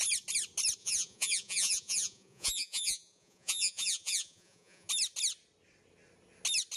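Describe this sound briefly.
Indian ringneck parakeet giving shrill, high-pitched chirping calls in quick runs of several notes, broken by short pauses.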